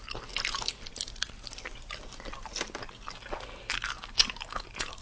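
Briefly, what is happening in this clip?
Close-up eating sounds of sea snails: wet chewing, biting and crunching with many quick mouth clicks and smacks, continuous throughout. A low steady hum runs underneath.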